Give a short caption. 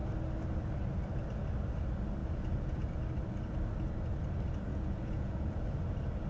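Heavy truck's diesel engine running steadily with road rumble, heard from inside the cab while driving slowly.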